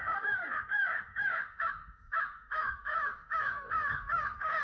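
Crows cawing in a rapid, continuous string of harsh caws, about three a second, with a brief pause about two seconds in.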